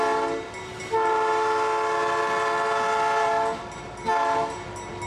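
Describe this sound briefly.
GE diesel locomotive's air horn sounding a sequence of blasts with several tones at once as the train passes.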